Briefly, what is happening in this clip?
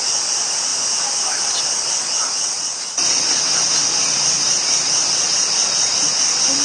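A chorus of tropical rainforest insects keeps up a steady, high-pitched, pulsing drone, growing louder in a few steps.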